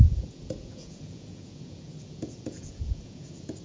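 Pen stylus tapping and scratching faintly on a tablet screen as words are handwritten, with a low thump just after the start.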